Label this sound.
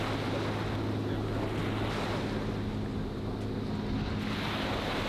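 surf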